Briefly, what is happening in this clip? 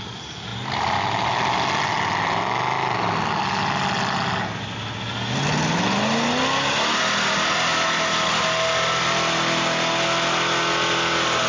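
Old square-body pickup's engine revving hard as the truck ploughs through deep mud and bogs down.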